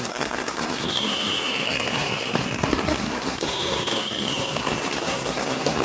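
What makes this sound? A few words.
firecrackers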